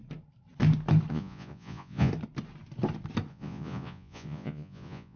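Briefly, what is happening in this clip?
A big batch of fluffy shaving-foam slime being squished, poked and kneaded by hand: a dense run of irregular squelches and sharp crackling pops.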